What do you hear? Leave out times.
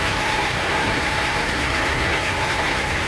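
Band sawmill running, its blade cutting lengthwise through a teak log: a steady machine drone with a steady whine.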